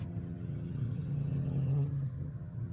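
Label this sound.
car engine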